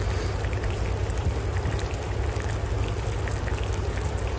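An egg sizzling as it fries in hot oil in a frying pan on a portable gas camp stove: a steady sizzle with many small crackling pops.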